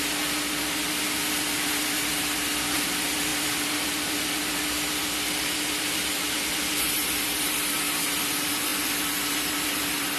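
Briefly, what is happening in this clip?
Vertical log band saw with a 22 kW main motor running steadily, its blade sawing through a log on the carriage.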